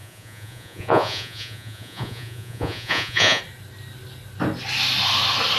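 A few light knocks of things handled on a wooden kitchen counter. The loudest, about three seconds in, fits a glass salt shaker being set down after salting the fish. A steady hiss starts about a second before the end.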